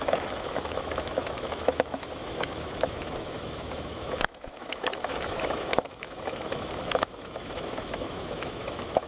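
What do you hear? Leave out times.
Heavy storm rain pattering on a window pane: a steady dense hiss full of sharp drop ticks, with a few brief dropouts.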